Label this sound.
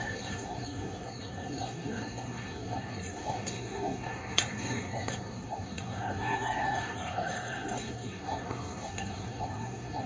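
chicken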